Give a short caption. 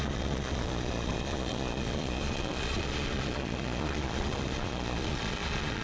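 Talaria Sting R electric dirt bike under way: steady wind rushing over the camera microphone, with a thin whine from the electric motor and drivetrain that shifts slowly in pitch as the speed changes.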